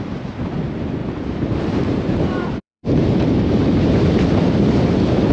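Strong wind buffeting the camera microphone in a steady low rumble. It breaks off for a moment near halfway and comes back louder.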